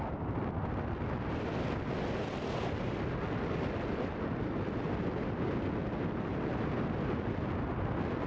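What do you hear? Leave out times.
Loud, steady rush of wind buffeting a microphone that is carried through the air in flight.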